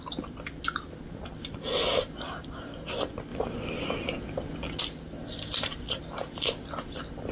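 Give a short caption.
Close-miked chewing of a juicy pork momo dipped in sauce: irregular mouth clicks and smacks.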